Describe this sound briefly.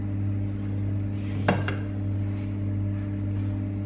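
Wooden spatula stirring in a wok and knocking against the pan.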